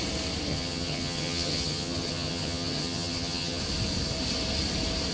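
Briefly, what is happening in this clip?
Jet engines of a Boeing 747-8 (GEnx-2B turbofans) running.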